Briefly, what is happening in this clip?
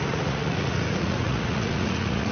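A CC 201 diesel-electric locomotive's engine running close by, a steady low drone.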